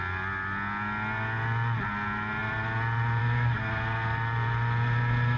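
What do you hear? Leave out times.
Racing motorcycle engine heard from onboard at full race pace, its note falling and climbing as the rider works the throttle through corners and down the straights.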